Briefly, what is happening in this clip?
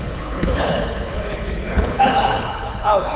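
Badminton rackets hitting a shuttlecock, a few short sharp strikes, with players' voices in the background.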